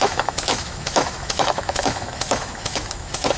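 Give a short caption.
JG SIG 552 airsoft electric rifle firing BBs into a paper target.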